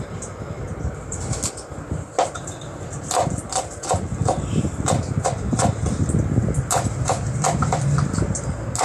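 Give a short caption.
Kitchen knife chopping fresh green stalks on a plastic cutting board: sharp, irregular knocks of the blade striking the board, often in quick runs.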